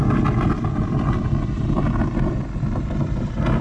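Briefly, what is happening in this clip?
Hurricane wind blasting across a phone's microphone: a loud, steady rumble broken by frequent sharp buffets.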